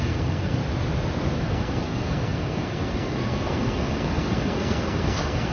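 Steady low noise of surf and wind, with a few brief clicks near the end.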